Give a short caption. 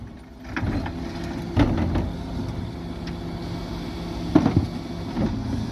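Dennis Elite 6 refuse truck running at the kerb, its hydraulics giving a steady hum that stops and starts as the Terberg OmniDe lift raises and tips wheelie bins. Several sharp bangs of plastic bins knocking against the lift and body.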